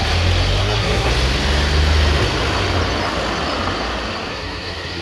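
Low rumble of a distant vehicle engine that swells to a peak about halfway through and then fades, over a steady outdoor hiss.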